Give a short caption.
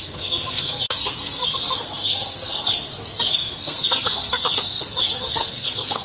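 Birds chirping, many short rapid calls overlapping in a continuous high-pitched chatter.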